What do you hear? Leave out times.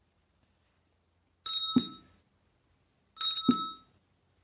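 A small metal hand bell rung by a rabbit tugging its handle with its teeth.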